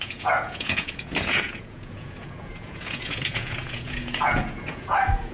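Light metallic clinking and rattling in irregular short bursts, a small metal chain garland on an artificial tree knocking about as the tree is handled.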